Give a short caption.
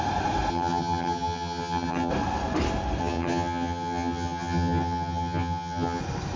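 Domodossola–Locarno narrow-gauge electric train (ABe 4/6 unit) rolling slowly past, with a low rumble and many clicks and knocks from its wheels on the rails.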